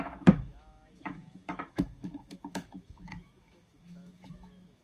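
Kitchen utensils clicking and clinking against dishes as sugar is scooped and measured out, a quick series of sharp knocks over about three seconds, the loudest near the start, with a brief ring about a second in.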